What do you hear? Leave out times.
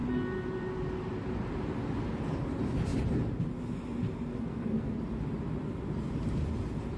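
Inside a Montreal metro Azur rubber-tyred train car running between stations: a steady low rumble.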